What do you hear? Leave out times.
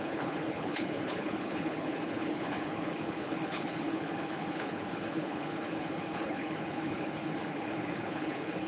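Airliner cabin noise during descent: the steady drone of the jet engines and rushing air with a constant hum. A few light clicks sound through it.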